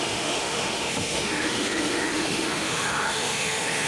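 Rinse water spraying steadily onto a dog's front leg and paws, a steady hiss as the shampoo is washed out of the coat.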